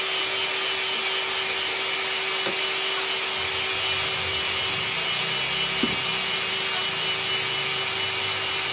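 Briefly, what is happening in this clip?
Old wooden boards and a tree stump being handled and shifted: a few sharp wooden knocks.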